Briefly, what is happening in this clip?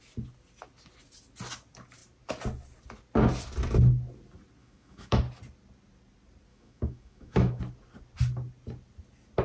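Handling noise.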